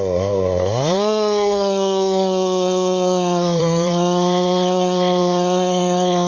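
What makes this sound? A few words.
chainsaw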